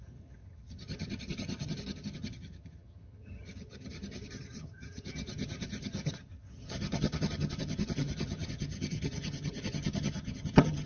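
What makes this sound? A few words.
marker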